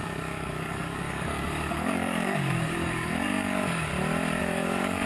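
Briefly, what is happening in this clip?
Dirt bike engine heard from on the bike, revving up and dropping off again and again as the throttle is opened and rolled off along a trail.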